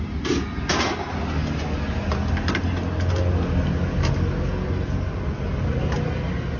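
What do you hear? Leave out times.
Steady low rumble of street traffic, with several sharp clinks of metal utensils and pans on a stainless-steel food cart.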